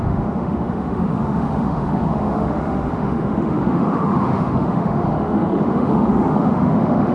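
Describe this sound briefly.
Steady background road traffic: a continuous wash of car and truck noise that swells and eases slightly but never stops.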